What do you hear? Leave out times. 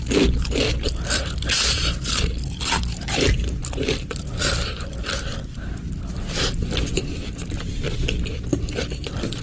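Close-miked eating: crunchy bites and chewing of crisp food, with many sharp crunches.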